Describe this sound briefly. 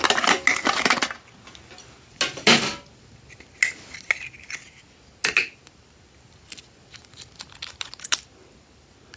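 Slime squeezed and worked by hand, with small plastic pieces picked up.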